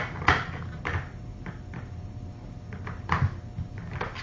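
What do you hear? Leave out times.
Hard plastic cat track toy clattering as a kitten bats at it, its ball knocking around the track in irregular clicks and knocks, a few louder than the rest.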